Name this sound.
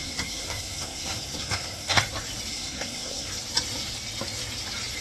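frying pan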